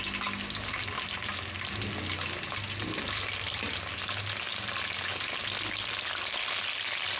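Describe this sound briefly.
Flour-coated chicken pieces deep-frying in hot oil in a steel wok: a steady sizzle with fine crackling throughout.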